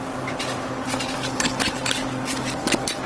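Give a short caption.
A steady electrical hum under crackling and rustling handling noises: paper sheets and raw minced beef being worked by gloved hands into burger patties.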